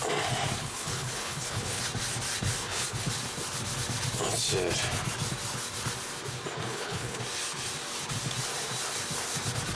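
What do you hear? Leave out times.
A fine Scotch-Brite scouring pad scrubbing an oven pan coated in Easy-Off oven cleaner foam: continuous rubbing and scouring that swells and eases with the hand strokes.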